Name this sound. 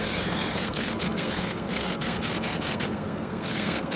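spray paint can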